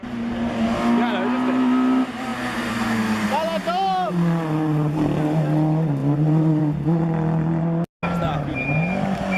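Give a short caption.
Rally-prepared hatchback engines, Peugeot 205s among them, revving hard through tight hillclimb corners. The pitch climbs and drops over and over with lifts and gear changes, with some tyre squeal. The sound cuts abruptly several times from one car to the next.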